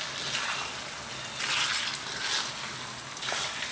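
Thick chili sambal sizzling as it fries in oil in a wok, with a spatula scraping and stirring through it in about four strokes.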